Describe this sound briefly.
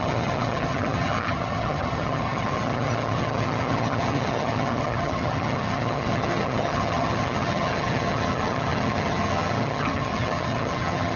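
Caterpillar 963C tracked loader's diesel engine running steadily as the machine pushes a full bucket of dirt.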